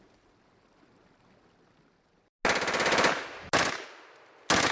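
10mm D54/10 (MP5/10-pattern) submachine gun firing in full auto. After a faint first half, a rapid burst breaks out about two and a half seconds in and lasts under a second, followed by two more sharp reports about a second apart, each ringing out.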